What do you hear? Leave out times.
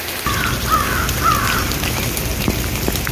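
Wet forest after rain: scattered light ticks of water dripping from the trees.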